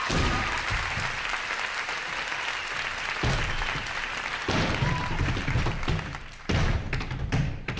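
Theatre audience applauding, thinning out after about six seconds. Scattered sharp knocks follow through the rest.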